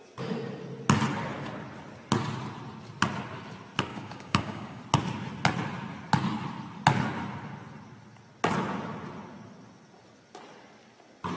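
Basketball bouncing on a gym floor: about a dozen irregular sharp thuds, bunched closer together in the middle, each ringing out in the hall's long echo.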